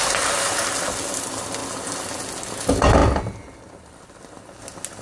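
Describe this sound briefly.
Egg omelette being flipped with a metal spatula in a pan of hot oil.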